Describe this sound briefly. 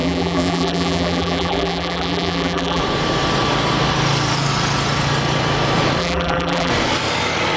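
Jet airliner engines at takeoff thrust. First an Airbus A320neo climbs away, its engine whine falling in pitch as it passes.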